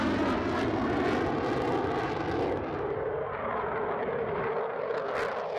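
F-15C Eagle jet fighter's twin turbofan engines making a loud low flyby. The roar passes, and its high hiss dies away from about halfway through as the jet moves off.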